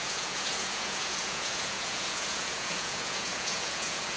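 A steady, even hiss with nothing standing out of it.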